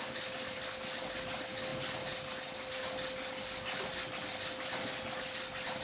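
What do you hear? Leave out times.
Rapier power loom with a lappet attachment running and weaving: a loud, rapid, continuous clatter with a constant hum beneath it.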